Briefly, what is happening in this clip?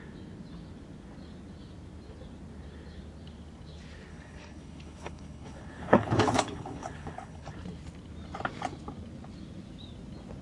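Handling noises from working on the open TV chassis and camera.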